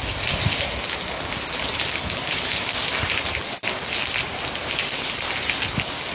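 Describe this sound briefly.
Rain falling steadily: a dense hiss full of small, crackling drop ticks.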